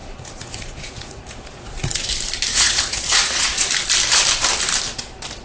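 Foil trading-card pack wrapper crinkling and crackling as hands handle it over the table, a quiet run of small crackles that grows thickest about one and a half seconds in and thins out near the end.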